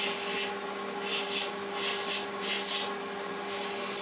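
Felt-tip highlighter rubbing across paper in about five short strokes as it circles and underlines words.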